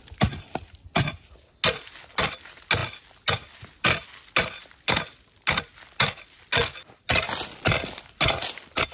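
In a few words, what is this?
hand tool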